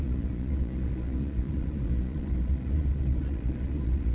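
Boeing 737 jet engines and airframe rumbling steadily, heard from inside the passenger cabin as the airliner rolls slowly on the ground, with a faint steady whine above the rumble.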